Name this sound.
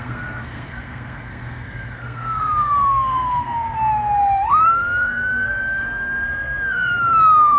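fire engine siren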